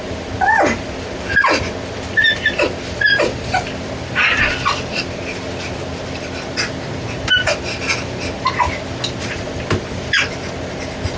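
High-pitched whimpers and short squeaks, about a dozen scattered at irregular intervals, some sliding down in pitch, over a faint steady hum.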